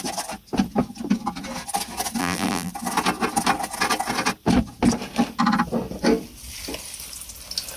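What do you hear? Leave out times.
Gloved hand wiping and scrubbing inside the rusty sheet-metal drum of a 1930s Pulvis-R insecticide duster, with rubbing and scraping against the metal in short strokes.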